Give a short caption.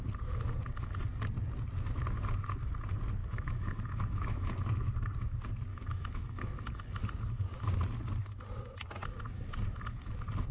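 Mountain bike being ridden over rough ground.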